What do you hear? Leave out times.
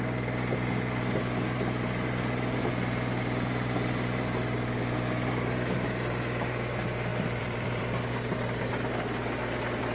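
Yanmar US300D tractor's diesel engine running steadily under load as it pulls a rotary tiller through dry field soil.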